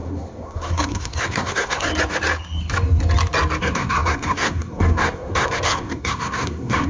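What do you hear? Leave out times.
Hand sanding of cut PVC pipe with sandpaper.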